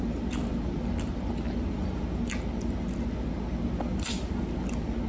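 Close-miked eating sounds as fried chicken coated in pink sauce is bitten and sucked: a few short, wet mouth clicks and smacks, the sharpest about four seconds in, over a low steady hum.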